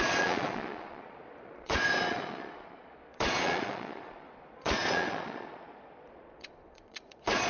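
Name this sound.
revolver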